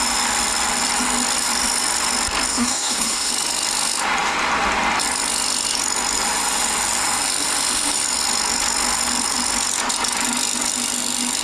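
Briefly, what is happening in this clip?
A wood lathe spins a glued-up stacked bowl blank of Cuban mahogany and padauk while a gouge cuts it, bringing it into round.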